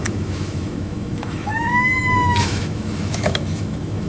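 A domestic cat meowing once, a call about a second long whose pitch rises and then falls slightly, near the middle.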